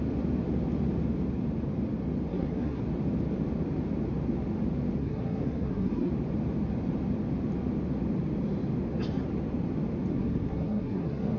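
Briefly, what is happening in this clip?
Steady low rumble of jet airliner cabin noise in flight: engine and airflow heard from a passenger seat.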